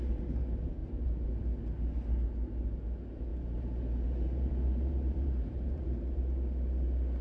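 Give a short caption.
Road vehicle driving along a town street, heard from inside the cab: a steady, heavy low rumble of engine and road noise, with a few faint knocks from bumps in the road.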